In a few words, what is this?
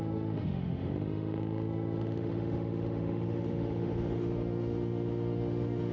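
scooter engine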